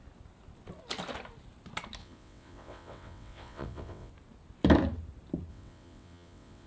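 Handling of a plastic water bottle and small plant pots: a brief spatter of water from the bottle about a second in, a few light knocks, then a loud thunk about five seconds in as the bottle is set down on the floor, followed by a smaller knock.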